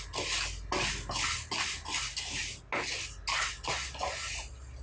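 Split mung lentils being dry-roasted in a black pan and stirred with a wooden spatula, the grains swishing and rattling across the pan. There are about a dozen quick strokes, two or three a second, which stop shortly before the end.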